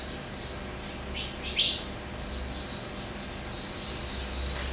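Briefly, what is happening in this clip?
Small caged songbird giving scattered short, high chirps and quick falling notes.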